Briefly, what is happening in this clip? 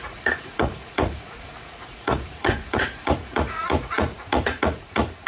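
Hammer driving nails into wooden planks.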